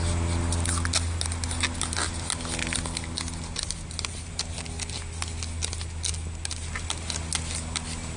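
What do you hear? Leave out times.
Metal teaspoon stirring thick yogurt in a plastic cup.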